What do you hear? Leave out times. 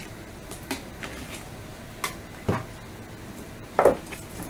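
Irregular clicks and knocks of a wire whisk against a plastic mixing bowl while batter is stirred.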